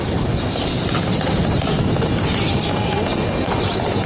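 Outdoor athletics stadium ambience: a steady background hiss with a few scattered, irregular sharp clicks and taps.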